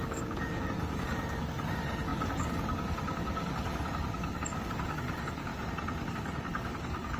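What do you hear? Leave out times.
Komatsu D51PX crawler dozer's diesel engine running as it works.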